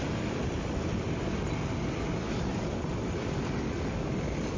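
Steady, loud rumble of a tractor under tow on a road: the lead Mahindra 575 DI's diesel engine running at road speed just ahead, mixed with tyre and wind noise.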